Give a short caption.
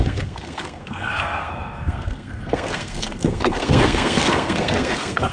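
Kayak paddle strokes pulling through calm water, the water sound swelling with each stroke, with some wind noise on the microphone.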